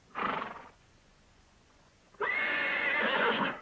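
A horse whinnies twice: a short call, then a longer, steadier one of about a second and a half.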